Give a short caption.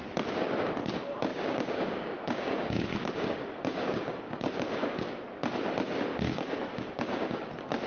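Fireworks display.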